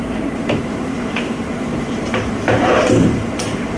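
Scattered light clicks and knocks of equipment being handled on a table, with a short, louder clatter about three seconds in.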